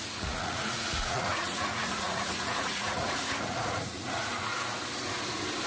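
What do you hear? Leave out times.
Loud, steady hiss of a spray gun blasting the car's interior seats during cleaning.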